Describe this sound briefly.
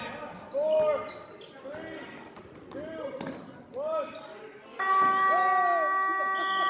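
Basketball being dribbled on a hardwood gym floor, with sneakers squeaking in short chirps as players cut and stop, all echoing in a large hall.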